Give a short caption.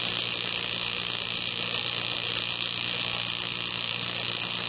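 TIG welding arc on aluminium sheet, running steadily as an AC arc buzz with a hiss over it.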